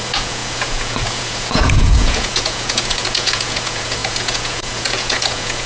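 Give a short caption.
Computer keyboard typing: faint, irregular keystroke clicks as a command is typed.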